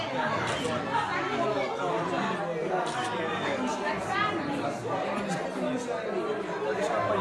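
Several people talking at once in a room: a steady overlapping chatter of voices.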